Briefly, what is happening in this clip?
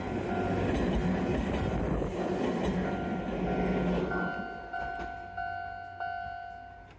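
A Toyama Chihō Railway electric train passes close by.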